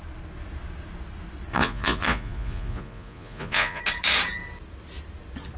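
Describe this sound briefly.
Glassware and crockery being handled and set down on a table: a series of sharp clinks and knocks, some in quick clusters.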